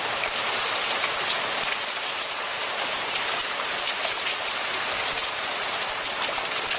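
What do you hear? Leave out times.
Heavy rain mixed with hail falling on wet stone paving: a dense steady hiss full of sharp ticks from individual impacts.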